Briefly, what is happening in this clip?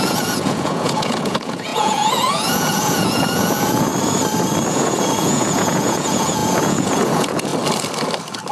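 Electric RC truck's motor and gears whining, heard from on board the truck. The whine rises in pitch again and again as the truck accelerates, over a steady rush of tyres on asphalt.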